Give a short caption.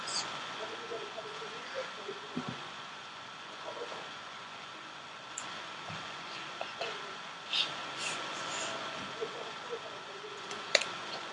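Small clicks and rustles of hands, a comb and hair elastics working in a toddler's hair while ponytails are tied, with a few brief soft vocal sounds from the child.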